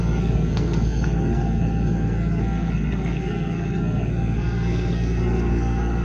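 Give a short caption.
A motor vehicle's engine running steadily: a constant low rumble with no revving, holding its level for the whole stretch.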